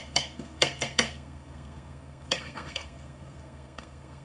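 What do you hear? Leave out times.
Knife and fork clinking and scraping on a plate as a piece of breaded fried catfish is cut up.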